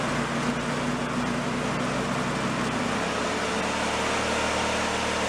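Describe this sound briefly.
John Deere LX178's 15 hp liquid-cooled Kawasaki V-twin running steadily at speed.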